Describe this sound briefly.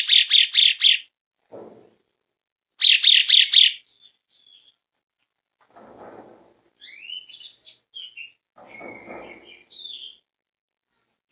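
Asian pied starling (jalak suren) calling.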